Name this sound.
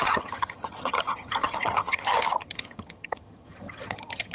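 plastic wrapper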